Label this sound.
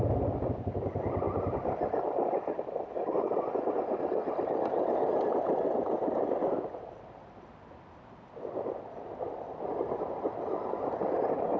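RC car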